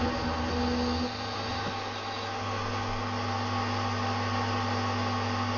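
Milling machine running steadily as its end mill cuts down the side of a metal conrod blank, a continuous motor whine with cutting noise.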